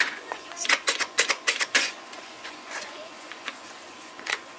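Irregular sharp metallic clicks and taps: a quick cluster in the first two seconds, then a few spaced clicks. They come from handling a small motorcycle engine set up for a compression test, just before it is turned over.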